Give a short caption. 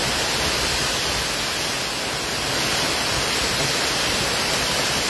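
Torrential rain driven by strong wind: a loud, steady rush of downpour.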